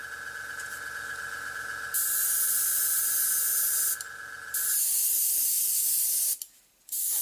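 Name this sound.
airbrush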